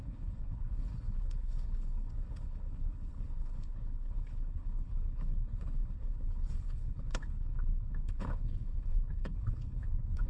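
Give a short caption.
Hyundai Creta 1.5-litre four-cylinder petrol engine and tyre noise while driving, a steady low rumble with scattered light knocks and clicks.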